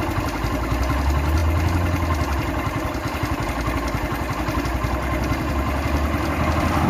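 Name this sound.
vehicle engine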